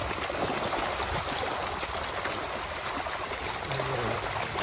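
Water flowing steadily, with faint light splashes.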